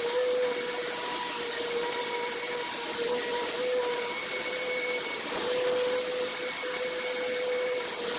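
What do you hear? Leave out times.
Band saw running with a steady hum and noise, its blade making short cuts into a small round of plum wood as the piece is turned.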